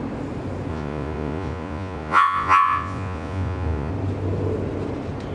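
A dog barking twice in quick succession, short sharp barks about two seconds in, over a steady low hum.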